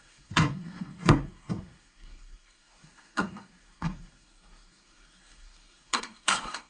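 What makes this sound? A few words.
impacts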